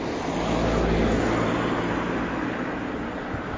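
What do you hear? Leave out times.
Passenger coaches of a steam-hauled train rolling past close by, a steady rumble of wheels on the rails.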